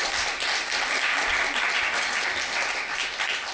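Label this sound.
applause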